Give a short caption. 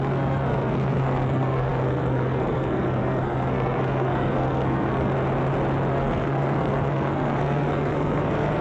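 Motorcycle engine running at steady cruising speed under loud wind noise on the microphone.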